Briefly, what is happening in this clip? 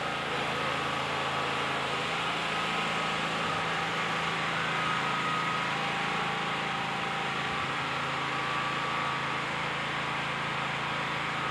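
A steady machine hum with an even hiss, unchanging throughout, like a motor or blower running.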